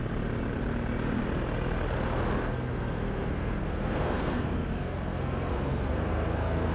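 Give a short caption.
Paramotor engine and propeller running steadily in flight, mixed with wind rushing over the microphone.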